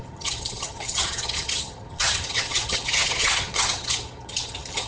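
Football trading cards being handled and slid off a stack by hand: a run of short papery swishes and flicks, the sharpest about two seconds in.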